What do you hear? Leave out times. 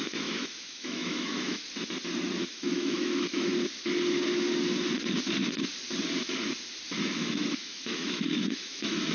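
Steady hiss and static from an outdoor osprey nest-cam's audio feed, cutting out briefly many times over.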